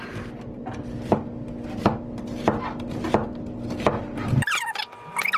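Cleaver slicing an onion on a wooden cutting board: one chop about every two-thirds of a second over a faint steady hum. Near the end the sound cuts off abruptly and gives way to a quicker run of high chirps and clicks.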